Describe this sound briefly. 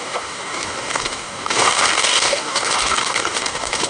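Female blackbird bathing in a stone basin: a few light drips and dips.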